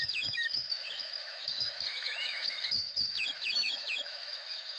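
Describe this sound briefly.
Tropical rainforest chorus.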